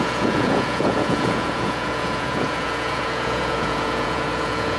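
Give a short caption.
Ford F750 digger derrick truck running with a steady whine from its hydraulics as the boom is worked.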